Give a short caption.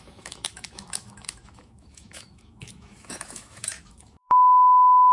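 Crinkling of a plastic food packet being squeezed out over a glass bowl, with light clicks of chopsticks against the glass.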